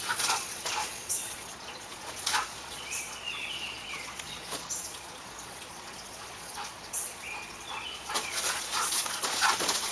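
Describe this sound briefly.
A Samoyed's vocal noises during rough play.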